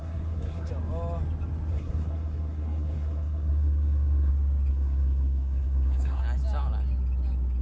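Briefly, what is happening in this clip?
Steady low road rumble heard inside a moving car, tyres on a concrete highway with the engine beneath.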